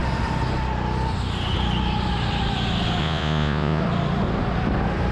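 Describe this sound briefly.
Go-kart driven hard around an indoor track: a constant rumble of running gear and tyres under a high whine that dips as the kart slows through the corners and climbs again on the straights.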